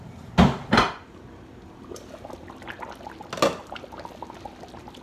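Metal cookware clanking twice, loudly, about half a second apart, as the pot of roast is opened. Then the roast simmers with faint bubbling and crackling, with another, lighter clank about three and a half seconds in.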